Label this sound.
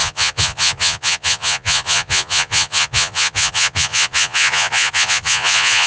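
sandpaper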